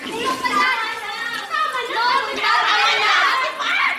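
Several young people's voices, loud and overlapping, with no clear words. Near the end a rush of water from a urinal flush starts under them.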